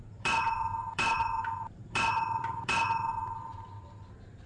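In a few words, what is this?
motorcycle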